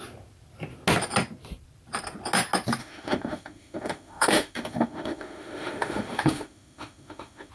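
Metal latches on a blow-molded plastic tool case snapping open, then the hard plastic lid knocking and clattering as it is lifted open. A string of sharp clicks and knocks, with a softer rustle of handling in the middle.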